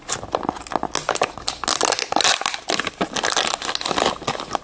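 Plastic packaging of a Num Noms cup surprise crinkling and tearing as it is peeled open by hand: irregular crackles, thickest in the middle.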